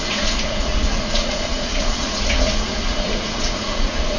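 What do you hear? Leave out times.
Steady running water.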